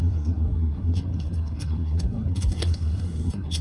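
Small metal clicks and scrapes as steel parts are pushed back into the cold-rolled steel body of a homemade rifling cutter, scattered and growing more frequent in the second half, over a steady low hum.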